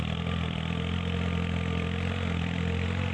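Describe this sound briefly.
Diesel tractor engine running steadily under load as it pulls a rotary tiller through flooded, muddy paddy ground.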